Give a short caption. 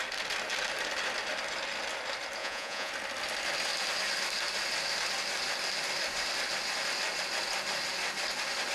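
Countertop blender switching on and running steadily at high speed, puréeing cooked carrot, onion and nuts with a little water into a thick, rather dry paste.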